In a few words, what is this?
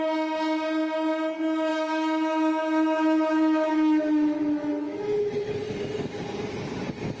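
train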